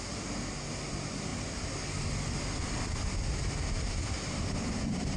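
Wind rumbling and buffeting on the microphone, in uneven gusts.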